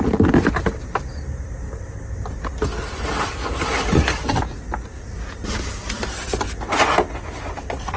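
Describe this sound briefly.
Unboxing handling noise: a cardboard product box and its inner flaps being lifted and opened, with scattered taps and scrapes of the box parts.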